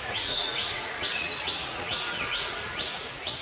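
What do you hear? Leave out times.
Natural outdoor ambience of several birds chirping and calling over a steady high insect-like drone.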